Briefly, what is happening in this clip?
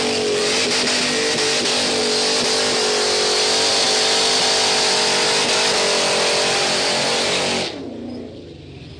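V8 drag car doing a burnout on slicks.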